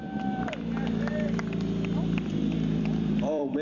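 Sport bike engine holding a high, steady pitch that drops a little under a second in as the rider brakes hard into a stoppie. It then runs at a steady lower pitch with a low rumble while the bike rolls on its front wheel.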